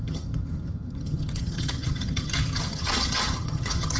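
Wrapper of an Upper Deck hockey card pack crinkling and tearing as it is opened by hand. The crackles build through the second half, loudest about three seconds in.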